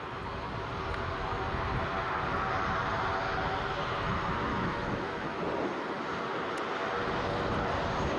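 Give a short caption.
Beechcraft B200C Super King Air's two Pratt & Whitney PT6A-42 turboprop engines and propellers at taxi power: a steady drone made of several steady pitches, growing louder as the aircraft taxis closer.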